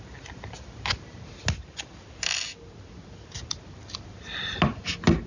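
A SIM ejector pin pushed into a smartphone's SIM tray hole and the dual-SIM tray slid out: faint scattered clicks, a sharp click about one and a half seconds in, a short scrape just after, and a few more clicks near the end.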